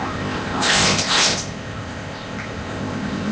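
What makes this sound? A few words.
sewing machine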